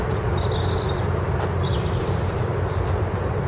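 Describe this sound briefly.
Outdoor background: a steady low rumble of distant traffic.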